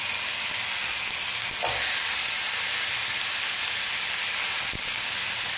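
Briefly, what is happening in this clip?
Raw bone-in lamb pieces sizzling in a hot oiled grill pan as they are laid in by hand.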